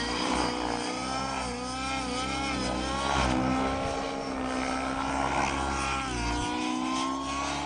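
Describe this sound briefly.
Align T-Rex 700 radio-controlled helicopter flying aerobatics, its whine rising and falling in pitch as the throttle and rotor speed change.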